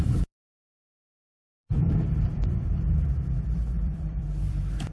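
Steady low rumble of a car driving over snow, heard from inside the cabin. The sound drops out to dead silence for about a second and a half shortly after the start, then the rumble resumes.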